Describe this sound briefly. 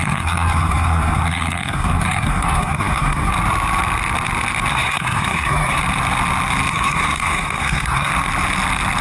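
Racing go-kart engines running hard in a close pack, the nearest engine's pitch rising and falling with the revs through the corners.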